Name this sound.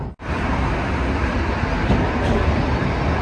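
airport noise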